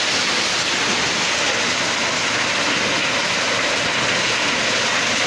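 Sonalika maize thresher (sheller) running under load as cobs are fed up its conveyor: a steady, loud mechanical rattle and hum with no pauses.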